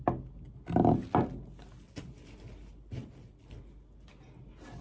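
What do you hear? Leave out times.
Kitchen knife slicing banana blossom on a cutting board.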